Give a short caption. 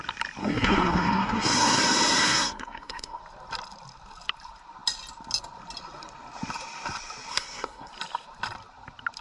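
Underwater reef sound.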